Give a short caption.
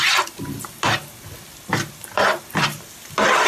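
Chopped onion and bacon frying in a nonstick skillet, stirred with a plastic spatula: many short scrapes and knocks of the spatula against the pan over a sizzle that swells and fades several times.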